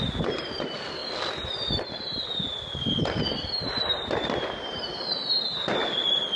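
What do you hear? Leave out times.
A fireworks display going off without a break.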